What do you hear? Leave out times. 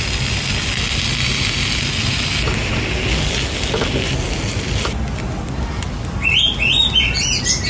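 Food cooking quietly in a small rectangular nonstick pan.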